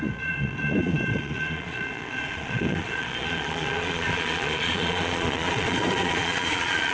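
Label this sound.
freight train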